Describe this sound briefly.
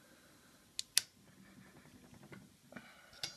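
Irregular small metallic clicks and taps of a screwdriver and a steel coil spring against a scooter's centrifugal clutch shoes as the spring is worked back into its seat.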